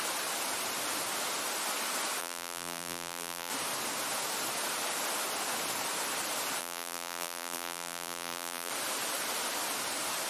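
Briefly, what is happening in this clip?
Heavy rain pouring down in a storm: a loud, steady, dense hiss of falling water.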